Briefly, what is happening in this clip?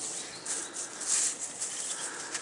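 A dog rolling and rubbing its back and head in crusty old snow: repeated scraping, crunching hisses as its fur slides over the snow. Small birds chirp faintly now and then.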